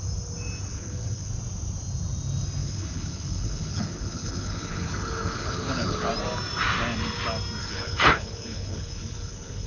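Crickets and other insects chirring steadily, under the faint whine of a distant 64mm electric ducted-fan model jet whose pitch slides up and down in the middle. A single sharp click about seven and a half seconds in is the loudest sound.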